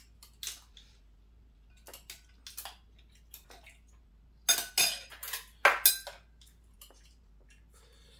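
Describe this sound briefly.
Metal chopsticks and spoons clinking against bowls and mussels while mussel soup is eaten: scattered light clicks.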